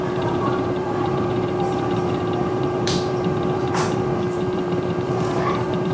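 Steady mechanical hum with one constant tone, and two brief sharp swishes about three and four seconds in.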